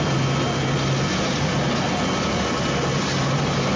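Sawdust pellet mill running: a loud, steady machine noise with a low hum, as freshly pressed wood pellets stream out of its discharge chute.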